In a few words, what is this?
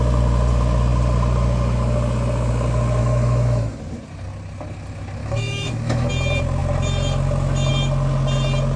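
backhoe loader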